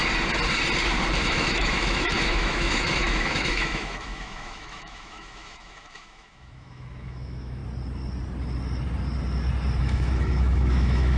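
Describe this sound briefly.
Electric passenger train passing at speed.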